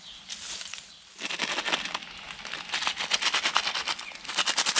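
Rapid rustling, crunching footsteps through long grass and undergrowth. They start about one and a half seconds in and run on fast and even, several steps a second.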